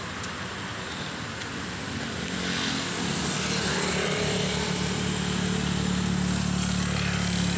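A motorcycle approaching along the road and passing close by, its engine hum growing louder to a peak about seven seconds in, then starting to fade.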